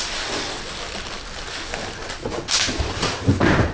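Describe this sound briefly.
Bubble wrap crinkling and rustling in irregular crackles, with a few sharper, louder crinkles, as a long wrapped part is pulled out of a cardboard shipping box.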